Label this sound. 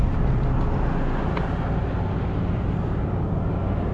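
cat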